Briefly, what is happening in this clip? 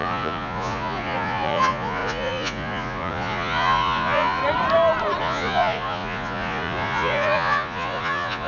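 Many voices of girls' lacrosse players and people on the sidelines calling out over one another on an open field, with no single speaker clear.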